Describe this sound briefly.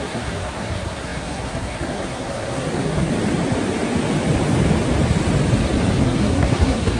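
Heavy storm surf in a rough sea, waves breaking and washing ashore in a continuous roar of rushing water.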